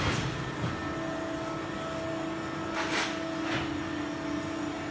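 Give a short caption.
ELGI E22 rotary screw air compressor running with its refrigerated air dryer.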